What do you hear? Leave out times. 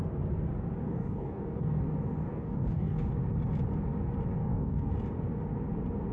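Kia car driving at a steady pace, heard from inside the cabin: a continuous engine hum mixed with tyre and road rumble, holding steady with no sharp changes.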